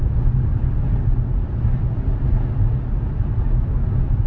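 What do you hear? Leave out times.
Steady low rumble of engine and road noise inside a moving car's cabin.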